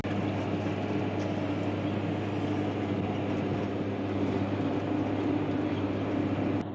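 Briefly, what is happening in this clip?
Tractor engine running steadily under load, driving a New Holland large square baler through the hay, heard from inside the tractor cab.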